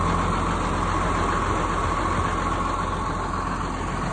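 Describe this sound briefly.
Box truck engine idling steadily, already warmed up.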